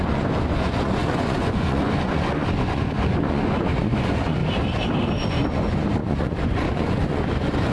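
Kasinski Comet GTR 650 V-twin engine running at a steady cruising speed, under heavy wind rush over the helmet-mounted microphone. The sound is a loud, even noise with no changes.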